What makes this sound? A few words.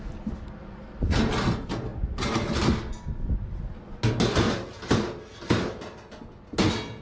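hammer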